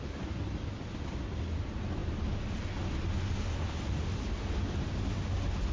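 A train of railroad tank cars rolling past close by: a steady rush and rumble of steel wheels on the rails. A deeper rumble builds near the end.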